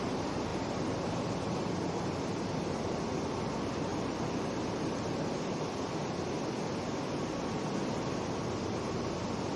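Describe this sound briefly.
Loud, steady din of running machinery in a tanker's engine room, with a few faint steady hums and whines.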